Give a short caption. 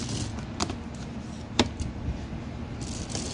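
Handling noises from gloved hands working at a Sanitaire upright vacuum's spring-loaded handle socket.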